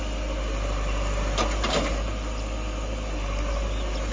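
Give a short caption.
JCB 3DX backhoe loader's diesel engine running steadily under hydraulic load while the backhoe digs and swings soil into a truck, its note shifting a couple of times as the arm works.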